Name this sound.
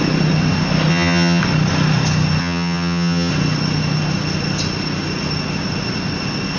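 engine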